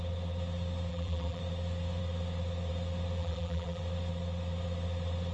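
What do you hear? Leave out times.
WARSM-DP5000L computer panel saw running, a steady hum with a strong low drone and a held higher whine that does not change.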